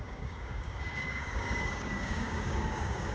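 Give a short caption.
Airbus A320 jet flying low overhead on final approach.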